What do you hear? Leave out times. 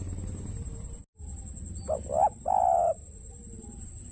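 Spotted dove (tekukur) cooing.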